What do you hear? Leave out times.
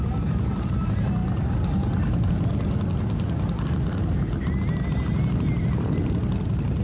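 Steady low rumble of motorcycle engines idling and rolling slowly past, continuous throughout, with people's voices faintly over it.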